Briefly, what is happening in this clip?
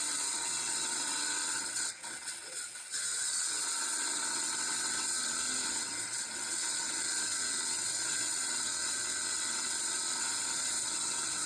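Angle grinder spinning up and cutting into the metal shell of a small compressor, pressed harder to cut deeper: a loud, steady high whine as the wheel bites the steel.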